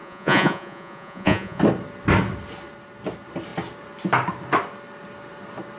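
Kitchen clatter: about eight sharp knocks and clinks of containers, lids and utensils being handled, spread irregularly over a few seconds.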